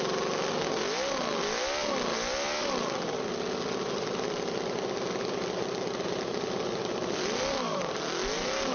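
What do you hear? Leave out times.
Miniature V12 model engine running, blipped by hand at the throttle.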